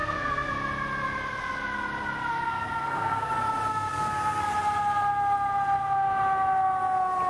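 Fire engine siren winding down in one long, slowly falling tone, the coast-down of a mechanical siren.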